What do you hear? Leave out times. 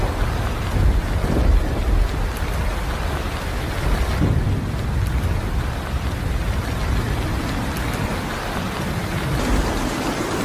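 Rain and thunder.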